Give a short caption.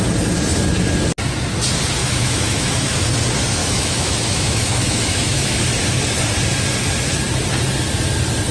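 Steady, loud noise of fiber cement board production-line machinery running: an even hiss with a low hum beneath.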